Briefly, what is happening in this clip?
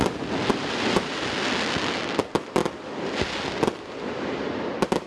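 Starmine fireworks barrage.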